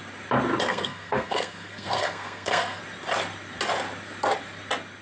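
Metal spoon knocking and scraping against an enamel bowl while stirring flour into a stiffening shortcrust dough, a stroke about twice a second, starting about half a second in.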